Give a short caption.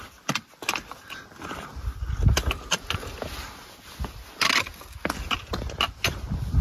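Footsteps on loose talus: boots crunching over rock, with stones clicking and knocking against each other at an uneven pace.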